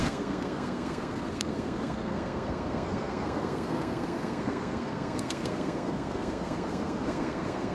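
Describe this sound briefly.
River water rushing over a low dam spillway as a loud, steady rush.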